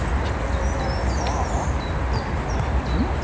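Wind rumbling on the microphone, with many short, high bird chirps repeating in the background.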